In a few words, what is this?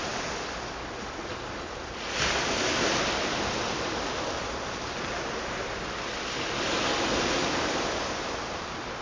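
waves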